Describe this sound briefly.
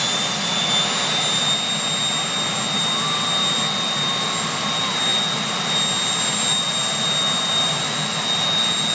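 Jet engine of a jet-powered locomotive running steadily at high power: a loud, even rush with a high whine.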